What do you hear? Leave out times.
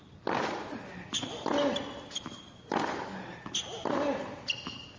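A long tennis rally on a hard court.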